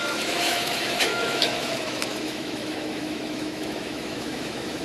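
Steady hum and hiss of a convenience store's background noise, with a few faint clicks about a second in.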